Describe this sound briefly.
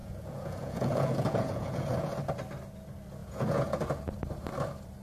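Excavator's diesel engine and hydraulics running steadily while its HC hydraulic concrete crusher jaw bites into concrete blocks, giving four loud bouts of crunching and cracking.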